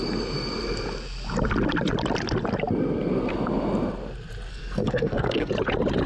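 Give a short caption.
A scuba diver's breathing heard underwater.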